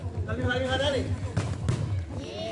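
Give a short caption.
Hands slapping a ball during a rally: five sharp smacks at uneven intervals.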